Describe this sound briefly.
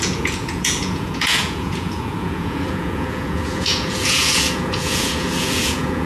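Dishes, cups and cutlery clinking and being set down: a scattered series of sharp clinks and knocks over a low background hum.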